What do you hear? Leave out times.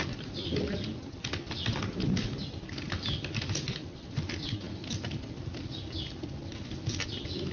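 Computer keyboard typing: irregular runs of quick key clicks over a steady low hum.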